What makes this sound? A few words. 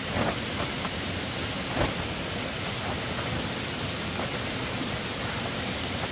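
ambient noise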